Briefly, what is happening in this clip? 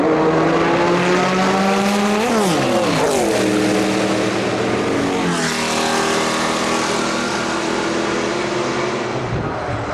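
Group C prototype race cars at racing speed, led by the Mercedes-Benz Sauber C11's twin-turbo V8. The engines repeatedly climb in pitch through the gears and drop back at each shift or lift. Several times the pitch falls away as a car passes by.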